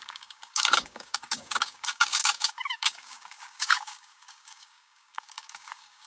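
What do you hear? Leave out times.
Hands working electrical cable and a hand tool inside a steel breaker panel: irregular metallic clicks, rattles and clinks.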